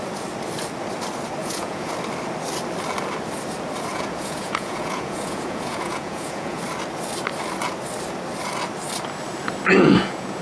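Heavy rain falling steadily, a soft even hiss with a couple of faint ticks. About ten seconds in, a brief, much louder burst cuts in.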